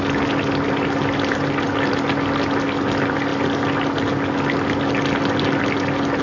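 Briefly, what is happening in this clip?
Beef rendang sauce simmering and bubbling in a non-stick frying pan, stirred with a wooden spoon.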